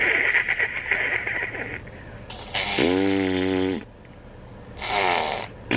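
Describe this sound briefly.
A toddler blowing raspberries, a spluttering lip buzz.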